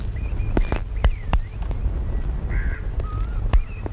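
Scattered short bird calls, chirps and a brief caw, with a few sharp clicks over a low steady hum from the old soundtrack.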